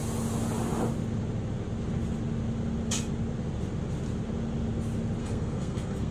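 Cabin sound of an Isuzu Erga Hybrid city bus: a steady low rumble with a constant hum, and a brief hiss about three seconds in.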